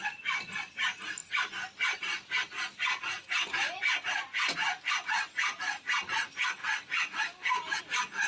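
Hacksaw sawing back and forth through the edge of a rusty metal gate, a steady rasp at about four to five strokes a second.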